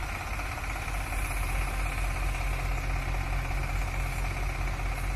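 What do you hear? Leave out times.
Diesel engines of a JCB backhoe loader and a tractor running steadily while the backhoe digs soil and loads it into the tractor's trailer.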